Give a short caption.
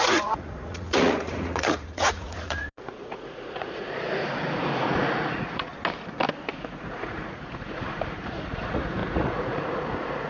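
Skateboard impacts.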